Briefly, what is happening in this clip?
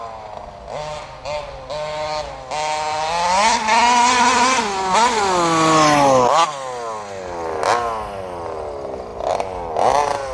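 1/5-scale RC truck's RCMAX 46cc two-stroke gas engine revving up and down over and over as it is driven, its pitch climbing and dropping with each throttle burst and brief pauses between.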